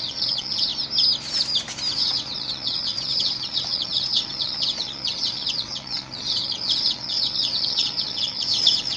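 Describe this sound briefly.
A crowd of day-old baby chicks peeping without a break, many short, high calls overlapping one another.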